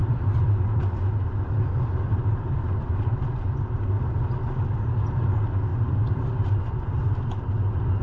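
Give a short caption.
Steady low rumble of wind on the microphone and road noise from riding a bicycle, with a few faint clicks scattered through it.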